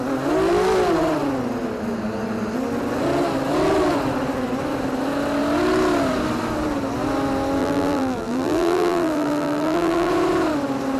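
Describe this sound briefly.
Electric motors and propellers of a 280-size FPV racing quadcopter in flight, heard from its onboard camera.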